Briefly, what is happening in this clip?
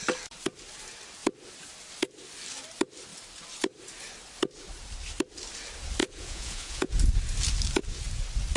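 Wooden pestle pounding coarse meal in a wooden mortar: a quick run of about five lighter knocks.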